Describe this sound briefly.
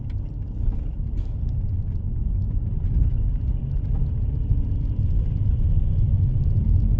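Low, steady rumble of a car driving, heard from inside the cabin: engine and road noise, with a few faint clicks.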